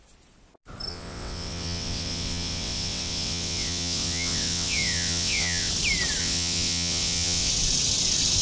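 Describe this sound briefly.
Outdoor ambience of an insect chorus.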